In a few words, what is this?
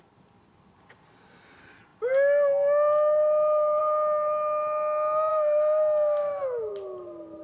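howl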